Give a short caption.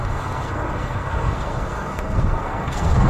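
Broken stones knocking together as rubble is gathered by hand.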